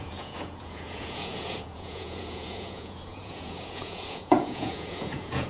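A wood chisel pushed by hand, paring and scraping wood out of a hinge rebate in a door-frame rail, in a few scraping strokes. A sharp click comes about halfway through.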